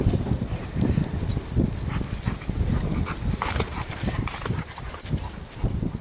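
Hunting dog working through field cover close by, with rustling brush and footsteps over a low rumble on the microphone.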